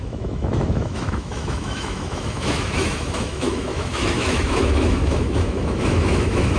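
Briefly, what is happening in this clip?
R62A 1 subway train passing close on an elevated steel line, its wheels clattering over the rail joints.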